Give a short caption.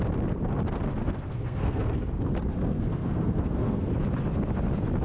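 Wind rushing and buffeting the microphone over the steady rumble of a Rocky Mountain Construction wooden roller coaster train running at speed on its steel-topped track.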